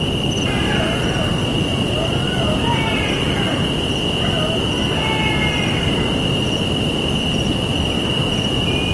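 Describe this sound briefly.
Night-time cricket chorus: a steady, even high-pitched trilling. Faint short chirps come and go over it.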